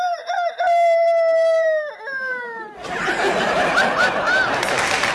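A woman imitates a rooster's crow into a microphone: a few short notes, then one long held note that falls off at the end, about three seconds in all. A studio audience then breaks into laughter and applause.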